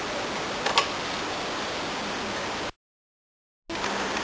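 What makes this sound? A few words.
room tone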